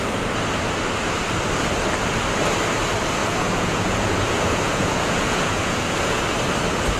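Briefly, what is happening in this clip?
Typhoon-force wind and torrential rain: a loud, steady rush of wind and driving rain that does not let up.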